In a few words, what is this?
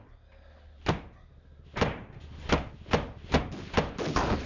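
impacts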